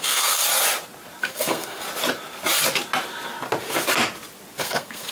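Cardboard packaging scraping and rubbing as a printed outer sleeve is slid off the inner black product box. The longest rasp comes about half a second in and another about two and a half seconds in, with a few light taps between.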